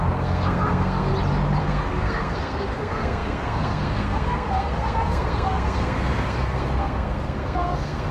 Berlin: Vermessungspunkt Maybachufer / Bürknerstraße - Klangvermessung Kreuzkölln ::: 17.05.2011 ::: 17:59